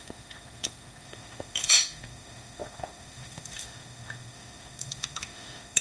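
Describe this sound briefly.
Metal fork clinking and scraping against a ceramic plate as it cuts into a slice of cake.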